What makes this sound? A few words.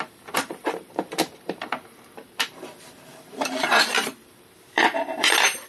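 electric screwdriver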